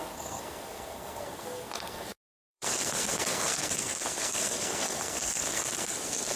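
Footsteps crunching and rustling through dry grass and twigs, with clothing and backpack rustle, starting after a brief dropout about two and a half seconds in. Before that, faint outdoor background with a few short soft notes.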